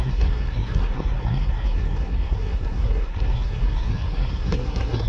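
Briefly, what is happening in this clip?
Steady wind rush over the microphone and road rumble from travelling along a road at speed, with scattered small ticks and knocks.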